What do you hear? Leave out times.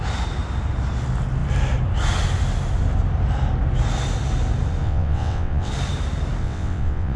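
Ottobock B500 electric wheelchair driving along a tarmac path: a steady low hum and rumble from the drive motors and tyres.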